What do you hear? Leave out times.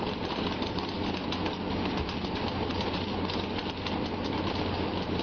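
Vessel's engine running with a steady low drone under a loud rushing wash of sea water and spray, dotted with many small knocks.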